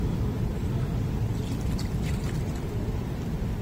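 Water poured faintly from a bucket onto a carp lying in a padded unhooking cradle, wetting the fish, over a steady low rumble.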